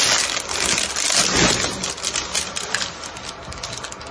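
Light rustling and crinkling of packaging being handled, dying away to near quiet after about two seconds.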